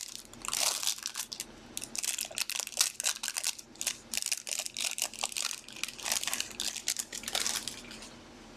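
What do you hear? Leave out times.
Crinkling of clear plastic card sleeves and holders, with many small clicks and rustles as trading cards are handled and slid into them.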